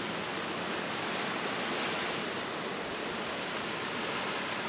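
Steady wash of surf on a sandy beach, an even hiss with no breaks.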